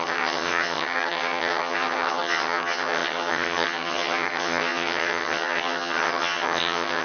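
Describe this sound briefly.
Small audience applauding: dense, steady hand-clapping that keeps going throughout.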